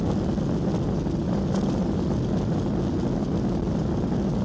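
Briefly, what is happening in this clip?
Cabin noise of a Boeing 737-900's CFM56-7B turbofans at takeoff thrust, heard through the fuselage beside the wing: a steady low rumble through the takeoff roll and initial climb.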